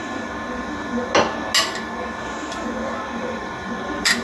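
A few sharp clinks of a serving utensil against dishes as thick custard is served out of the pan into bowls.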